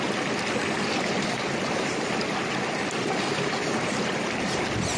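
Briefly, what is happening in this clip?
Steady rush of flowing creek water.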